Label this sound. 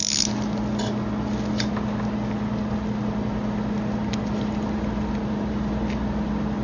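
ratchet wrench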